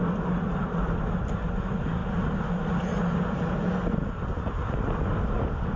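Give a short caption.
Wind rushing over a bike-mounted camera's microphone on a road bike riding at about 30 to 35 mph. It is a loud, steady rush with a low hum that fades in and out several times.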